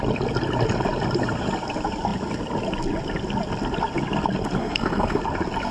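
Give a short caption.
Underwater sound of a scuba diver breathing through a regulator.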